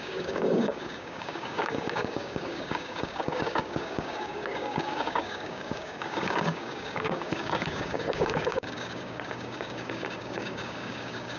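Close handling noise: irregular clicks, taps and rustles as a pet rat moves on a hand held right by the camera's microphone, with one sharp louder click a little past the middle. About eight and a half seconds in it turns quieter, with a faint steady low hum and a few soft ticks.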